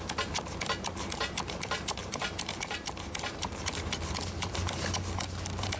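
Hand pump on a hydraulic shoring pump can being worked, giving rapid, fairly even clicks, about five a second, as pressure is built in the shore's cylinder. A low steady engine hum from the parked backhoe runs underneath.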